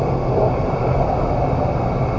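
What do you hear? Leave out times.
Indoor vertical wind tunnel running.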